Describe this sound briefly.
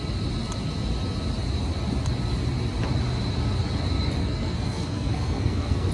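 Steady low machinery drone with a faint, constant high-pitched whine, from a running gas boiler and the equipment around it.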